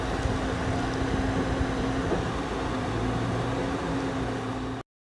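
A boat motor running steadily with a low hum, which stops abruptly about four and a half seconds in.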